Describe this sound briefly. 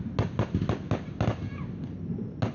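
Fireworks bursting in a rapid barrage.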